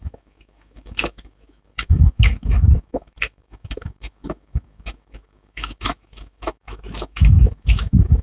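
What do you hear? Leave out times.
Close-miked eating by hand: chewing and wet mouth clicks, with fingers working rice and fish on a steel plate, in a dense, irregular run of short clicks.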